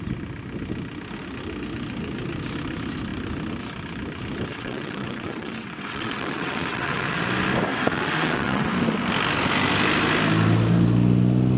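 A Volkswagen Golf drives over the level crossing and past, with tyre noise that grows louder as it approaches. Near the end its engine note rises as it pulls away.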